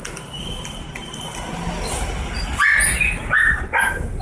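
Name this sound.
puppy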